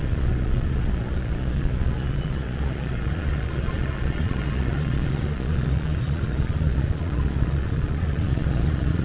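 Steady street traffic: a continuous rumble of motorbike and car engines going by.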